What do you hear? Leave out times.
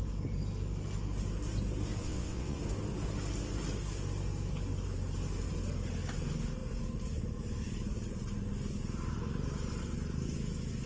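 Steady low rumble of a running vehicle engine, without let-up.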